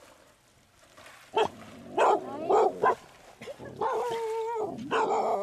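A dog barking four times in quick succession, then giving two long, wavering whining cries.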